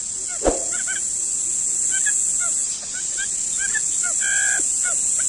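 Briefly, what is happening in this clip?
Countryside ambience.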